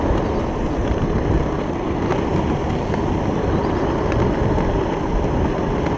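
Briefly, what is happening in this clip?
Steady rumble of small board wheels rolling over rough asphalt, mixed with wind buffeting the microphone, with a few faint clicks.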